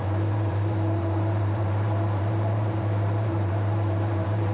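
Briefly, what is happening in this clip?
International 1256 tractor's turbocharged six-cylinder diesel running steadily under load, driving a New Holland 790 forage chopper that is cutting and blowing corn.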